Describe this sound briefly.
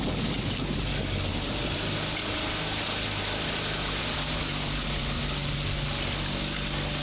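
Motorboat engine running steadily under way, with water rushing along the hull and wind on the microphone.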